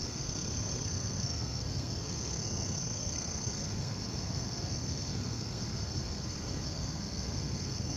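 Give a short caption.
Steady, pulsing trill of insects in the undergrowth.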